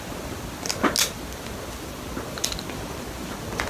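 A few faint, sharp plastic clicks, about five spread out, as the parts of a Beyblade spinning top are twisted and locked together.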